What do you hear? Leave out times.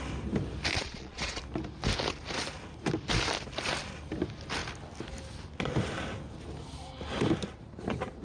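Sewer inspection camera's push cable being pulled back out of a drain line and handled at the reel, giving irregular clicks and knocks throughout over a low steady hum.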